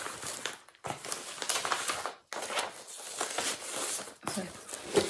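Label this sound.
rustling fabric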